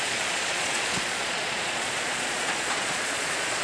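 Steady outdoor background hiss, an even rain-like noise with no distinct events.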